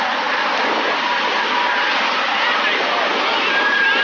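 Monster truck engines running across the track as a loud, steady noise, with crowd voices mixed in.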